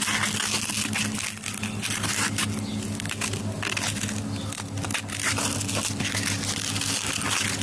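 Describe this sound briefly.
Close-up handling noise of fingers rubbing and turning a fibrous filter pad from a cut-open refrigerant filter drier: irregular rustling with many small clicks. A steady low hum runs underneath.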